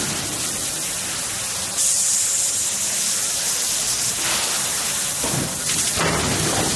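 Hydraulic press machinery running: a steady rushing hiss, with a higher hiss joining about one and a half seconds in and several louder rushes in the second half.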